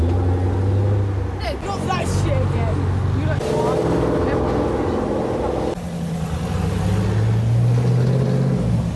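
American cars' engines running and pulling away from a junction one after another, one after the other passing close. The engine sound swells from about three and a half seconds in, and near the end one engine note climbs as a car accelerates.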